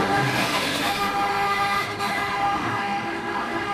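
A vehicle horn sounding in one long, steady blast, with a brief rush of noise about half a second in.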